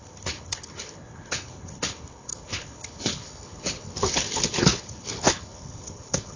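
Wood fire crackling and snapping in a homemade mud-and-stone stove, with irregular sharp pops, and a denser burst of crackling and rustling about four and a half seconds in as a log is pushed into the firebox.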